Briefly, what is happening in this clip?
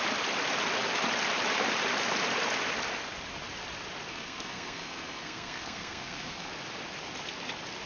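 A mountain stream running over rocks.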